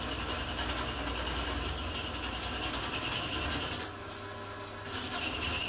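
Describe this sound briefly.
Metal-turning lathe running with a steady whine of its gears while an 8 mm drill is fed into the workpiece.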